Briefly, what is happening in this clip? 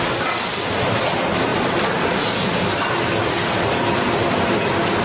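Steady din of a hall full of running LEGO brick injection-molding machines: a dense, even hiss with faint steady hums and a few scattered clicks.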